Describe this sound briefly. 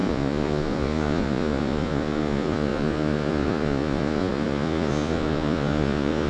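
Ocean surf breaking and washing up the sand: a steady rush of waves.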